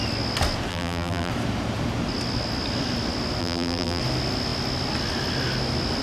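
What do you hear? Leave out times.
Outdoor ambience.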